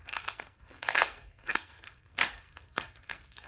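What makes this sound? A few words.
packaging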